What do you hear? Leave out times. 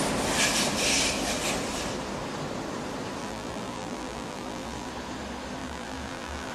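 An electric train, a DB electric locomotive hauling passenger coaches, passes close by: wheels rumble and clatter on the rails.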